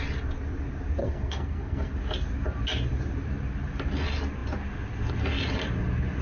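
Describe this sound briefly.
Small kitchen knife dicing a soft peeled avocado on a plastic cutting board.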